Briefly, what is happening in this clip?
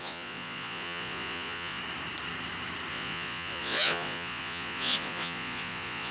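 A plastic zip tie being cinched tight around the insulated wire at a wooden fence post.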